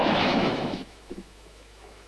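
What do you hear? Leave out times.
Horses neighing and whinnying again and again, shrill rising and falling calls.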